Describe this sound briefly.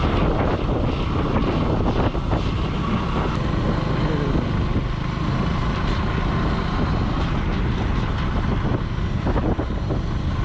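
KTM Duke 200 motorcycle's single-cylinder engine running while the bike is ridden on the open road, mixed with wind buffeting the microphone.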